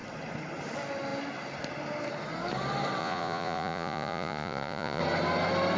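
Distant off-road truck approaching, its engine growing steadily louder. From about two and a half seconds in, a whine slowly rises in pitch, with a single sharp click at the moment it starts.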